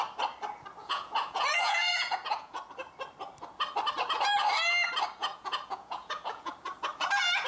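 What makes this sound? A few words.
rooster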